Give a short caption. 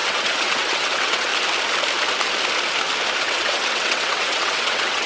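Small waterfall trickling down a rock face: a steady splashing hiss of falling water.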